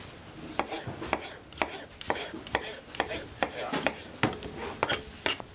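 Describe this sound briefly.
Kitchen knife dicing tomatoes on a plastic cutting board, the blade knocking on the board.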